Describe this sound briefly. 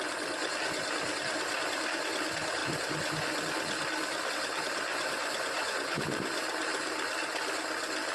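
Sewing machine stitching satin-stitch embroidery on fabric in a steady run.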